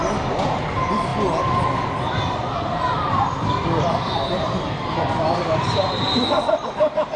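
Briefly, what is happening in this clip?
Sounds of a youth basketball game in an echoing gym: a basketball bouncing on the hardwood court, mixed with the chatter and calls of players and spectators.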